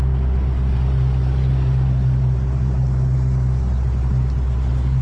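Outboard motor of a small aluminium tinny running steadily under way, a constant low hum with a hiss of water and wind over it.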